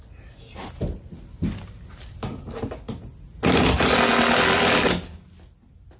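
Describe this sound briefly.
Ryobi cordless driver run in stops and starts while driving screws into wood.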